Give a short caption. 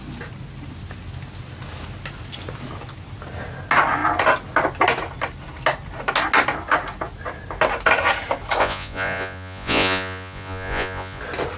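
Hands working on a motorcycle's wiring and plastic parts.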